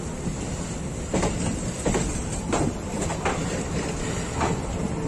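Indian Railways express passenger coach rolling along with a steady rumble, its wheels giving about seven sharp, unevenly spaced clacks over rail joints and points as it comes into the station.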